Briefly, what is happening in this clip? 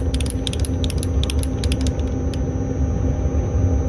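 Kearney & Trecker 2D rotary head mill running.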